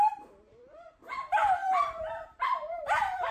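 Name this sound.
dog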